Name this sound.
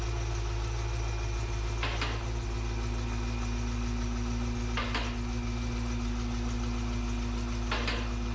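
machine hum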